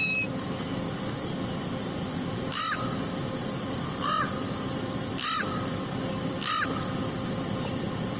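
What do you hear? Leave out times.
Birds calling: about ten short, harsh caw-like calls spaced out over the stretch, a few of them high, falling squeals, over a steady low background rumble.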